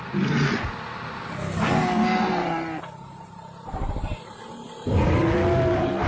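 Truck engine running at low revs as the truck manoeuvres, with two long, drawn-out shouted calls, about one and a half seconds in and again from about four and a half seconds in, the second louder.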